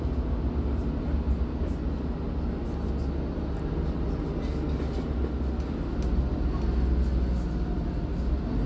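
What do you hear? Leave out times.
MAN Lion's City 18C hybrid articulated bus under way.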